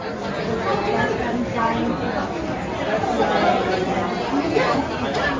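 Indistinct chatter of several people talking at once in a busy room, fading in just after the start and then running at a steady level.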